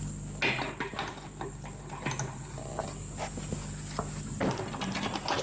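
Pieces of annealed steel stock clinking and knocking as they are handled and set in a bench vise: several short, irregular metallic clicks and knocks.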